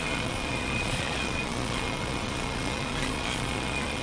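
A 1/14-scale RC hydraulic excavator's hydraulic pump running steadily with a thin high whine as the machine swings and lifts its boom and bucket.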